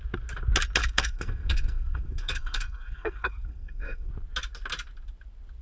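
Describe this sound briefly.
Bursts of airsoft gunfire inside a bus.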